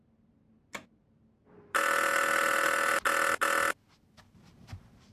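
A single click, then an electric doorbell rings loudly for about two seconds, broken twice briefly near the end. Faint footsteps follow.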